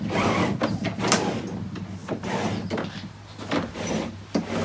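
Homemade anchor trolley being worked by hand: the rope runs through its pulleys along the canoe's side, making irregular sliding and rubbing sounds, with a sharp click about a second in and another near the end.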